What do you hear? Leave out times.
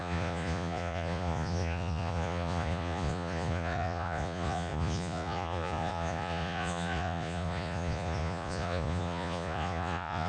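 Volleyball tournament hall din: many players' voices calling and shouting over one another across several courts.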